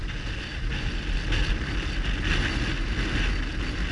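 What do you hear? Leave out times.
Motorcycle riding along a gravel track, heard as wind rushing over the camera microphone with the low rumble of the BMW R1200GS Adventure's flat-twin engine underneath.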